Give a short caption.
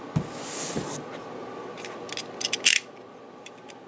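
Utility knife slitting packing tape on a cardboard box, and the box flaps being worked open: irregular scrapes, rustles and sharp knocks.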